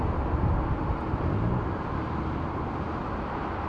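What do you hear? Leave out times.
Jet engine noise from a Boeing 787-9 on the runway: a broad, steady rumble that swells and dips in level.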